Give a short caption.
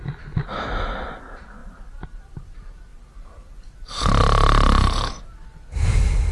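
Loud pretend snoring, five long snores with pauses between them, as if someone were asleep.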